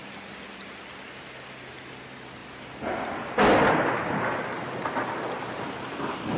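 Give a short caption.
Thunderstorm.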